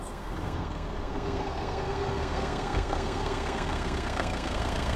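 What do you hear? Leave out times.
A car engine running and growing steadily louder.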